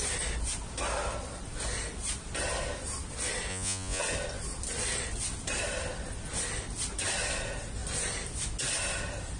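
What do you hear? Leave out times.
A man breathing hard from kettlebell-workout exertion.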